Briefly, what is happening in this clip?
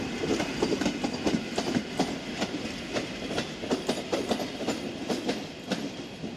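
Class EN57 electric multiple unit running past and away.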